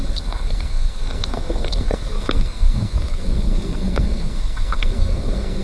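Underwater sound heard through a mask-mounted camera's waterproof case: a low muffled rumble of water with scattered small clicks and crackles, and a faint steady high tone.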